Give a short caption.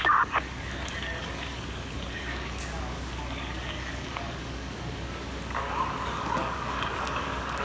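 Steady low engine hum running throughout.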